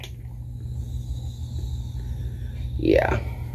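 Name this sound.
soda bottle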